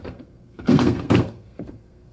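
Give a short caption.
Plastic freezer baskets being set back into a refrigerator freezer drawer: a series of hollow plastic knocks and clatters as they drop onto the rails and frame.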